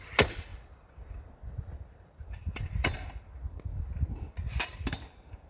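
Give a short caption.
Stunt scooter clacking on asphalt: about seven sharp hits of the deck and wheels landing and feet striking the deck during flatland tricks.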